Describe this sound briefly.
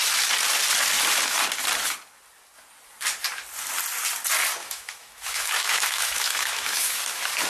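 Crinkly wrapping material crackling and rustling as it is handled, in several stretches that start and stop abruptly, with quiet gaps between.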